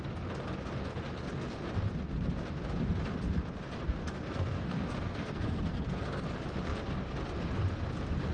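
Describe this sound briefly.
Steady rain hiss of a thunderstorm.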